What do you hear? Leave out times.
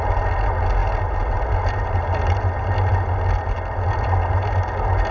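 Steady low rumble of wind and road noise picked up by a handlebar-mounted action camera on a bicycle rolling along a paved path.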